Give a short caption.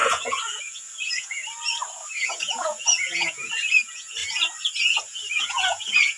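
A brood of young turkey poults peeping, with many short, high chirps overlapping.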